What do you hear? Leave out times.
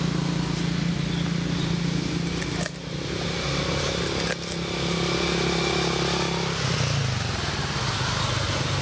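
Small motorcycle engine idling steadily.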